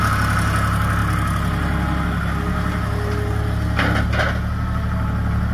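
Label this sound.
skid steer loader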